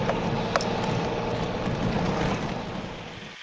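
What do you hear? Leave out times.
Toyota Land Cruiser HDJ100's straight-six diesel running under way, heard from inside the cab with steady road noise.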